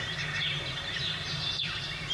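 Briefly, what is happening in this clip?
A chorus of small songbirds chirping and trilling, many short calls overlapping, over a steady low background noise.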